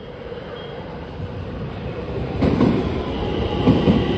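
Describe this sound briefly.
JR West 225 series electric train pulling into the station and slowing.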